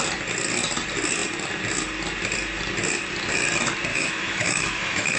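Electric hand mixer running at full speed, its beaters whipping a cream mixture in a glass bowl: a steady whir with an uneven rattle.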